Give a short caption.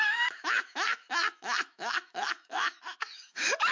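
Domestic cat yowling: a drawn-out, wavering cry.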